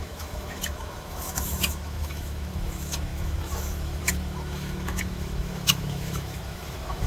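Steady low hum of an idling car with its air conditioning running, under scattered sharp clicks and crunches from people biting and chewing crisp unripe mango.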